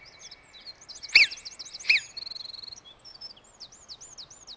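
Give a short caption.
Outdoor ambience.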